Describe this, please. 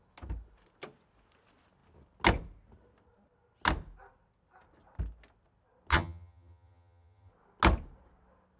Sound effects > Vehicles
Fiat 600 DOOR
car, door, engine, Fiat, old, vehicle, vintage